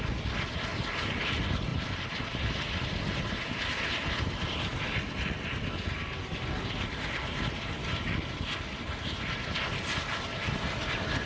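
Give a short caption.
Diesel-hauled express train running at speed, heard from on board: a steady rumble of coach wheels on the rails and rushing air, with the drone of the ALCO WDG-3A diesel locomotive's engine under load.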